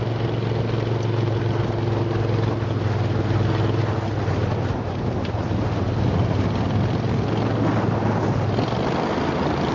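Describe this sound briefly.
Pro-Drive surface-drive mud motor pushing a mud boat under way, a steady engine drone.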